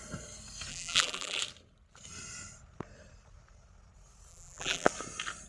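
Plastic bottle crinkling and dry fallen leaves crunching as the bottle is shaken and pressed on the leaf litter, in several short bursts, with a sharp click about four and a half seconds in.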